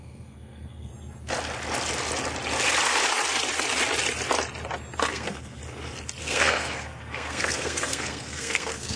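Water splashing and sloshing. It starts suddenly about one and a half seconds in and comes in irregular surges.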